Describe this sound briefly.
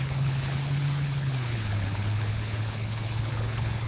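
Dancing water fountain: vertical jets shooting up and falling back to splash into the pool, a steady rush of water. Under it runs a low hum that steps up and down in pitch a few times.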